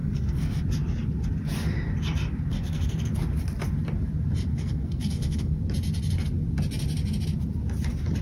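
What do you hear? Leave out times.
Felt-tip marker dabbing on card paper: a faint run of many short, irregular taps and scratches as small raindrop dots are drawn, over a steady low hum.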